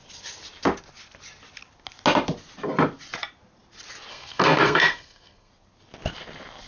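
Wooden axe handle pieces handled in gloved hands: a few short wooden knocks and clicks, with a longer scraping rub about four seconds in.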